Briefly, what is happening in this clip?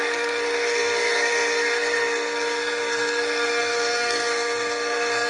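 Electric disc sharpener running with a steady whine, a half-inch lathe gouge held freehand against the underside of its slotted abrasive disc, adding a hiss of grinding steel.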